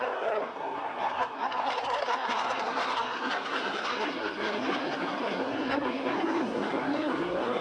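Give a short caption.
Dassault Rafale Marine fighter's twin Snecma M88 turbofans flying past, loud and continuous. The jet noise drops in pitch as the aircraft passes.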